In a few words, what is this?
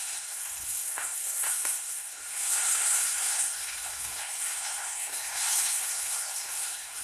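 frying onion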